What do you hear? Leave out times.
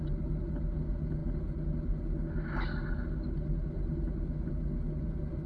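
Pickup truck engine idling steadily with a deep, even rumble.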